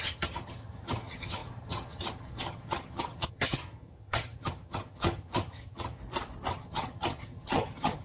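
Kitchen knife chopping scallion whites on a stainless steel cutting board: quick, even blade strikes against the metal, about three to four a second, with a short pause a little before the middle.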